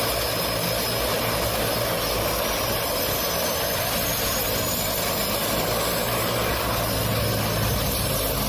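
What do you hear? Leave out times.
Twin-turboprop floatplane, a de Havilland Canada DHC-6 Twin Otter, running its engines with propellers turning as it idles at the dock and taxis away on the water.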